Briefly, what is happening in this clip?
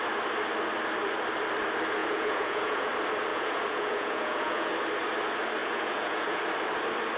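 HB-E300 diesel-hybrid railcar standing at the platform with its diesel generator engine and cooling fans running, a steady, unchanging drone.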